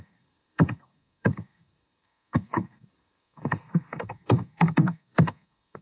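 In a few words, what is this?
keyboard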